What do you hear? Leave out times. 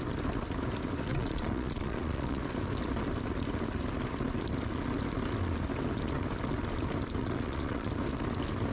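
Steady rain: a constant hiss with a dense patter of drops.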